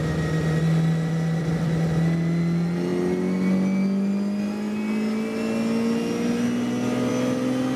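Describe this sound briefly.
Classic Mini race car's A-series four-cylinder engine heard from inside the cockpit, revving hard through the gears.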